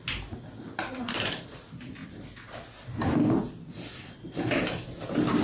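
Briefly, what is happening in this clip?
Handling noises as folded clothes are gathered up and moved.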